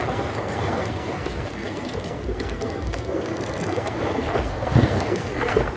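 Seawater lapping and washing against shoreline rocks, with a few slightly louder knocks about five seconds in.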